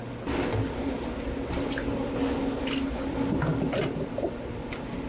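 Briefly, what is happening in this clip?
Kitchen handling sounds: a stainless-steel mixer bowl of shredded cabbage clinking and knocking as it is handled and fitted onto a stand mixer, a series of sharp clicks over a steady hum.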